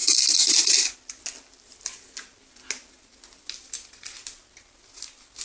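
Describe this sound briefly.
A sachet of dry yeast crinkling as it is handled and cut open with scissors.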